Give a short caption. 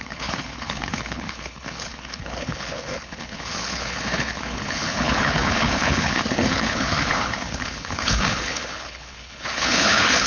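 Gloved hands squeezing and kneading a soapy sponge and lumps of wet white powder in sudsy water.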